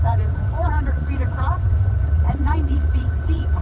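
Tour boat's engine running with a steady low drone, a thin steady high whine over it, while a voice talks in short phrases on top.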